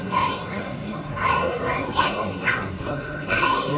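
A young child's high-pitched voice chattering and calling out in short phrases, with other voices around it.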